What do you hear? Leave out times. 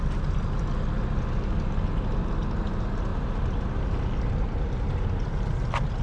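Boat engine running steadily with a low, even rumble.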